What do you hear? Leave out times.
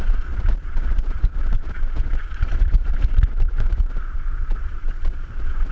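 Mountain bike rolling fast down a rough dirt singletrack: constant rattling and knocking over the bumps, with wind rumbling on the microphone.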